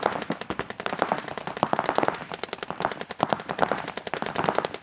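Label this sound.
paintball marker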